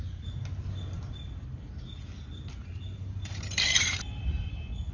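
A miniature plastic toy funnel being set down on a tabletop: one brief scrape about three and a half seconds in.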